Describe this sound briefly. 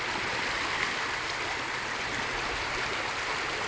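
Fast, muddy water flowing down a narrow concrete-lined channel: a steady, even rush of running water that keeps going without a break.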